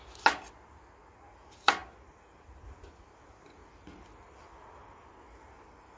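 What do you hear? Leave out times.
A kitchen knife chopping through cucumbers onto a bamboo cutting board.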